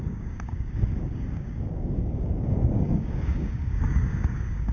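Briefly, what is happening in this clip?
Wind buffeting an action camera's microphone while skiing downhill.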